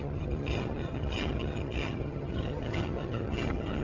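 Wooden molinillo being turned on a traditional hand-worked reciprocating lathe, with the cutting tool scraping wood off the spinning piece. It makes a rasping scrape in repeated short strokes, about one and a half a second.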